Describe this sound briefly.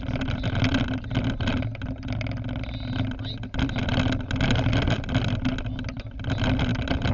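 A car driving on a town street, heard from inside the cabin.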